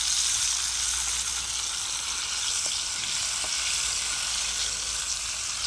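Deboned frog legs frying in olive oil in a metal skillet over campfire coals: a steady high sizzle. A wooden spatula stirs the pieces in the pan.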